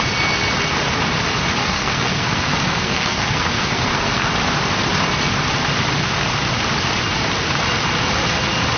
Waterways, fountain, Construction sound, Traffic sound
Zoom H2n MS+XY